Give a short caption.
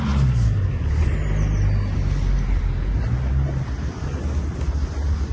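A low engine hum made of steady deep tones.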